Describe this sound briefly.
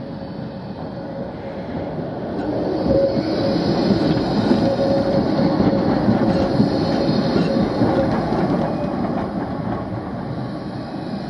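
Trams running on street track, rolling noise with a steady motor whine.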